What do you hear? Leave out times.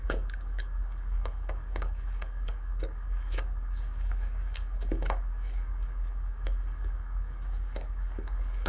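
Scattered faint clicks and smacks from a person signing, hands and lips making small contact noises, over a steady low hum.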